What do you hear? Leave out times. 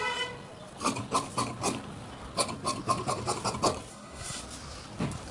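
Large tailoring shears cutting through blouse fabric.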